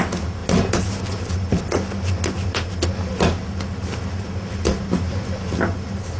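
A kitchen knife knocking on a wooden board and hands handling dough as bread dough is cut into pieces: a series of sharp, irregular knocks, the loudest about half a second and half a second in, over a low steady hum.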